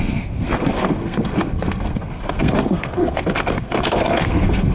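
Wind buffeting the microphone, with irregular knocks and scuffs as a freshly caught wahoo is wrestled into a fish bag on a jet ski.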